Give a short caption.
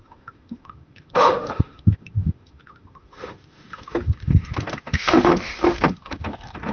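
An angler working a hooked fish on a heavy spinning rod and reel from a small boat.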